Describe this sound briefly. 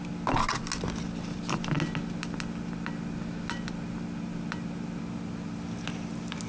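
Handling of a plastic soup cup over a steady low hum.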